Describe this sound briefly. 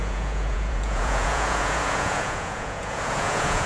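Electric radiator/AC condenser cooling fan running at high speed, giving a steady rush of air.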